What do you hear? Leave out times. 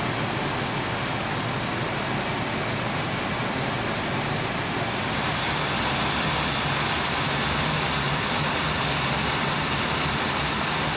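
Steady rushing flight-deck noise of an Airbus A320 on approach, airflow and air-conditioning hiss over a low hum.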